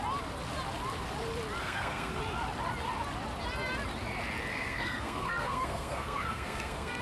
Mirroir d'eau - Quinconces, Bordeaux, France - The water mirror
Warm day, children running and shouting, their feet hitting the water mirror.
[Tech.info]
Recorder : Tascam DR 40
Microphone : internal (stereo)
Edited on : REAPER 4.611
13 April 2014